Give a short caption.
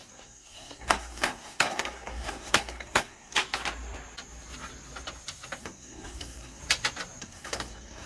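Irregular clacks, knocks and taps of split bamboo strips being handled and laid into a trellis lattice, some in quick clusters.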